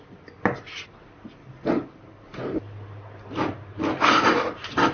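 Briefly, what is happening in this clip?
Hands handling a model engine kit: silicone fuel tubing rubbed and pushed onto brass fuel fittings, and the kit's base shifted on a table.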